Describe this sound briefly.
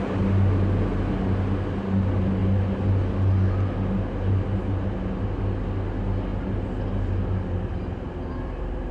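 Class 142 Pacer diesel railbus pulling away, its underfloor diesel engines giving a steady low hum that fades as the train moves off.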